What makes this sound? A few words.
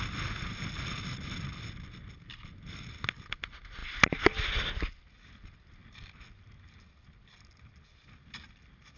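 wind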